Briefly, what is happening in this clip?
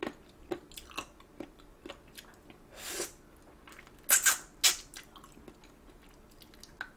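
Wet chewing and sucking on braised spicy chicken feet, a steady run of small irregular mouth clicks and smacks.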